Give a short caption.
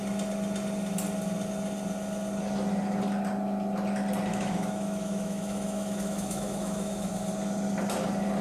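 Benchtop drill press running with a steady hum as its bit bores dowel holes in a softwood board, the cutting heard as scraping over the motor.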